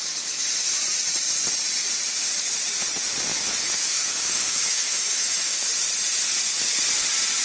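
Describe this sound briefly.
CNC plasma torch cutting 3 mm steel sheet: a loud, steady hiss of the arc and air jet, with a faint high whine coming and going.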